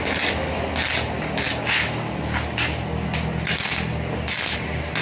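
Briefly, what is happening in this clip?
Stick arc welding: the electrode strikes and crackles in a dozen or so short bursts, each starting sharply and cutting off suddenly, as tack welds are laid on the steel rack.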